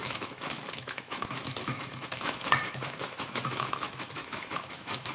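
M&M's candies pouring from their plastic packet into a metal mixing bowl of cookie dough: many small, quick clicks as the hard-shelled candies land on each other and the bowl, with the packet crinkling.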